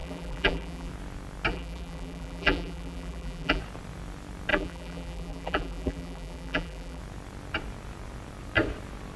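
Clock ticking slowly, one sharp tick about every second, with near silence between the ticks.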